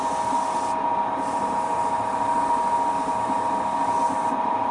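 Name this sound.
wood lathe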